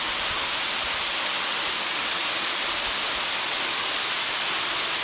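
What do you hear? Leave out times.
Mountain waterfall rushing steadily into its plunge pool.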